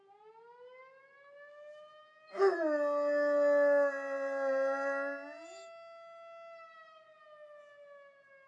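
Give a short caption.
A fire siren wailing, its pitch sliding slowly down and back up in long cycles.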